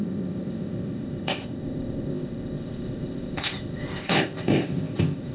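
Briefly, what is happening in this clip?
Five short knocks and clinks of a kitchen utensil against a dish.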